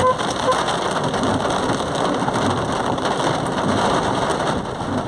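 Heavy rain pelting a car's roof and windshield, heard from inside the car, a dense steady hiss. Two short beeps sound within the first second.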